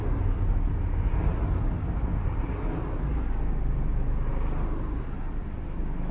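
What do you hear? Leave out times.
Steady in-cabin road noise of a Skoda Superb on the move: a low rumble of tyres and engine as the car slows in traffic behind a lorry.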